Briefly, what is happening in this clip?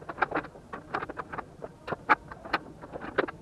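Hi-fi equipment and cables being handled and unplugged, sped up: a fast, dense clatter of small clicks, knocks and rustles.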